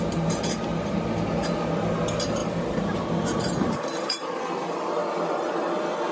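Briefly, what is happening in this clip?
Rapid metallic clinking and ticking from the steel tyre vulcanizing clamp as its handwheel is turned and tightened onto a truck tyre, over a steady mechanical hum.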